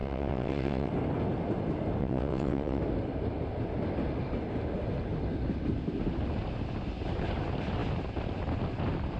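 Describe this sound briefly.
Passenger train running steadily along the track: a continuous rumble of wheels on rails, heard from inside the carriage.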